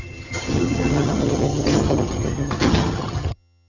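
Osaka Metro 22 series subway train at a station platform: a loud rumble starting about half a second in, with door-like sliding and two sharp knocks about a second apart. The sound cuts off abruptly near the end.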